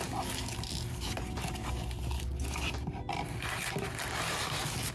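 Cardboard box flaps being pulled open and blue plastic air-cushion packing crinkling, with scattered small clicks and rustles.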